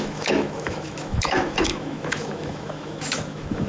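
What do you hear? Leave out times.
Close-miked eating sounds: irregular sharp clicks and wet smacks of chewing, spaced unevenly.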